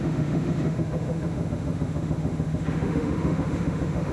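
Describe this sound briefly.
Samsung front-loading washing machine running a spin, with a steady fast low rumble and a faint motor whine that slowly climbs in pitch.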